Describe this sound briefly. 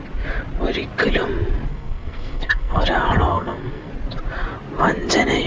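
A person whispering in soft, breathy phrases with short pauses between them.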